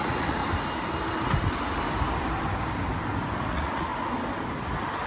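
Gold Coast G:link light-rail tram, a Bombardier Flexity 2, drawing in toward the stop: a steady electric whine with thin high tones and a hum that slowly falls in pitch.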